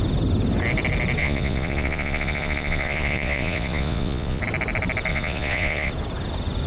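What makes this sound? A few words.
frogs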